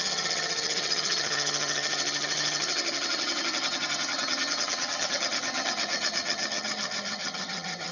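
An e-scooter's hub-motor wheel spinning freely off the ground and slowly running down, with a rapid, even rubbing pulse on every turn and a faint falling whine. The brake disc is still catching a little as it turns.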